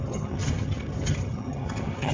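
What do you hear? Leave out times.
Ceramic subway tiles clicking and knocking as they are handled and set on the backsplash: a scatter of short taps.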